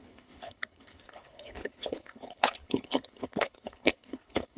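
Close-up mouth sounds of chewing a spoonful of herring under a fur coat, a soft salad of beetroot, herring and mayonnaise: faint short clicks, several a second, starting about two seconds in.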